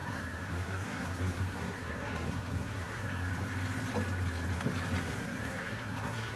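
Engine of an open safari game-drive vehicle running with a steady low drone as it drives along a rough dirt track.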